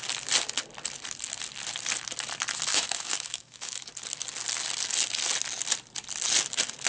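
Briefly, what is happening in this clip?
Clear plastic wrap crinkling and rustling as hands unwrap a shrink-wrapped bundle of diamond painting drill bags, near-continuous with a few brief pauses.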